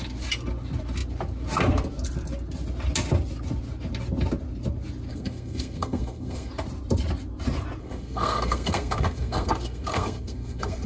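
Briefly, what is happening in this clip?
Irregular clicks, taps and scrapes of hands fitting a metal magnetic guard collar around the top of a garbage disposal and working its clasp button to snap it together.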